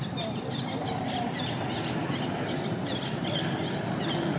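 Birds chirping, many short quick calls in rapid succession, over steady low outdoor background noise.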